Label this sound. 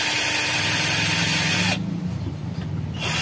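drill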